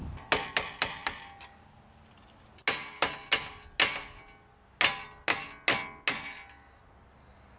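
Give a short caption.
Sharp metal-on-metal strikes on front brake caliper parts, each with a short ring. They come in three quick runs of about five.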